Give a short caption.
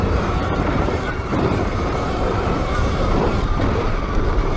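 Sur-Ron electric dirt bike riding along.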